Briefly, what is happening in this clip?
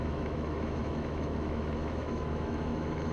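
Paramotor trike engine and propeller running steadily in flight, a loud continuous drone.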